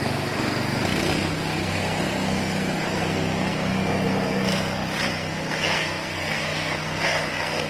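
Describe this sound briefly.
Engine-driven elephant-grass (napier grass) chopper running steadily while stalks are fed in and cut, with brief bursts of noise now and then as the grass hits the blades.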